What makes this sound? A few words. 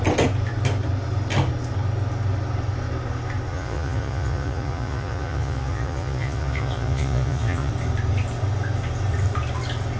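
running water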